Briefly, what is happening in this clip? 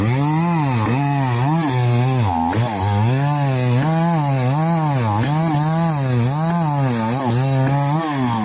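Small two-stroke chainsaw cutting into the trunk of a large pulai tree.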